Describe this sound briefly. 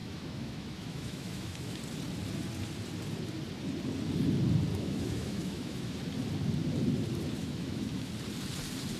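Wind buffeting the microphone.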